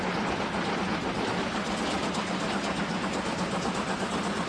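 Steam locomotives running under power: a rapid, even beat of exhaust chuffs over a steady rush of steam.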